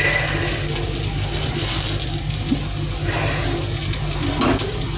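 Chicken seekh kebabs and patties shallow-frying in a little oil over high heat: a faint steady sizzle with fine crackles.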